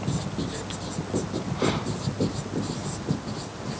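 Pen writing on an interactive whiteboard's screen: faint short taps and scratches as each letter is drawn.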